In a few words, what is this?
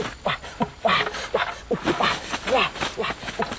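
chicken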